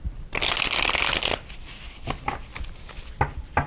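A deck of tarot cards shuffled by hand: a quick burst of rapid card flicks about half a second in, lasting about a second, then a few separate soft clicks of the cards being handled.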